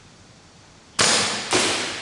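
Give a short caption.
Gas blowback airsoft rifle firing 0.4 g BBs on green gas.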